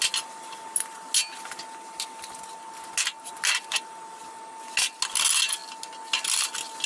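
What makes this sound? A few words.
chop saw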